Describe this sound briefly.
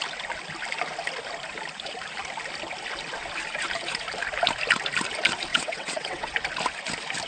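Shallow river water trickling and splashing as a fish is washed and rubbed by hand at the water's edge.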